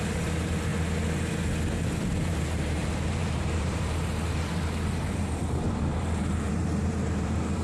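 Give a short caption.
Heavy engine running steadily at a constant speed, with a strong low hum.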